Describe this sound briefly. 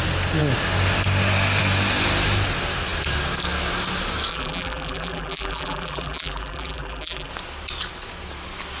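A vehicle passes by: a low engine rumble swells and fades.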